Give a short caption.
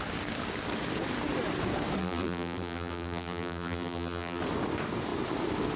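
Bellagio fountain water jets spraying and the water falling back onto the lake, a steady rain-like hiss.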